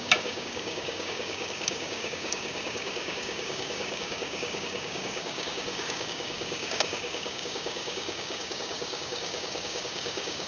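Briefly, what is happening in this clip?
Bacon sizzling in a skillet on top of a burning Winnerwell Nomad View stainless-steel wood stove, a steady hiss. A few sharp pops sound now and then.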